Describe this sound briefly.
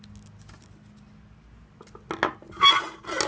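A few faint ticks of the soldering iron's tip set screw being tightened with a small screwdriver.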